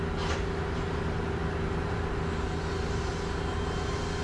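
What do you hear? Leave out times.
Keihan electric commuter train heard from inside the cab: a steady electrical hum while it stands at a station.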